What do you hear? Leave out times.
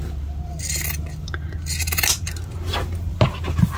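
Pinking shears snipping through the seam allowance of layered fabric: a few separate, quiet cuts.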